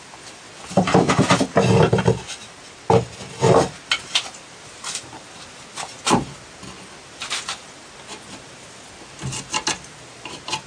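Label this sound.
cordless drill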